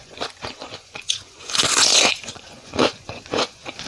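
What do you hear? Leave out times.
Close-miked chewing with wet mouth clicks and crunchy bites of food, including raw red onion.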